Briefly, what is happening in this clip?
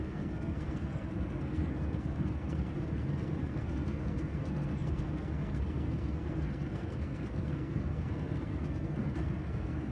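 Boeing 787-9's GEnx engines at low taxi thrust heard from inside the cabin.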